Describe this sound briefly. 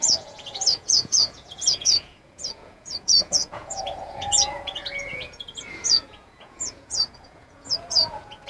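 Goldfinch fledgling begging for food while being hand-fed.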